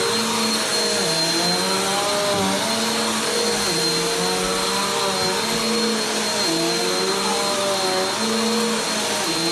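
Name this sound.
vacuum cleaner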